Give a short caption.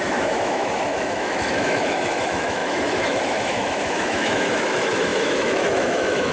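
ЭД4М electric multiple unit passing close by at speed: a steady, loud noise of wheels running on the rails, with a faint high tone held over it.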